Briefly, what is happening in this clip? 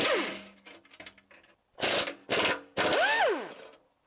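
Pneumatic impact wrench hammering in about seven short trigger bursts, its whine falling away after some of them as the motor spins down. It is working a 16 mm skid plate bolt loose while a hand wrench holds the nut.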